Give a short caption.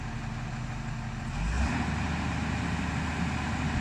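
JCB 205 tracked excavator's diesel engine running steadily as the machine loads itself onto a lowbed trailer.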